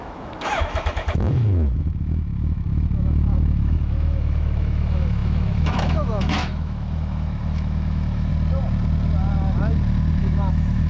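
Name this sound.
motorcycle engine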